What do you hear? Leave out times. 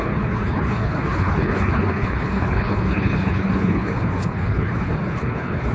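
Steady road traffic rumble.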